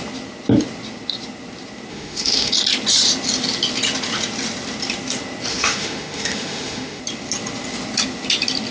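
Scissors cutting through folded construction paper: a faint, irregular run of snips and crunching cuts that starts a couple of seconds in. Before that there is a single short knock about a second in.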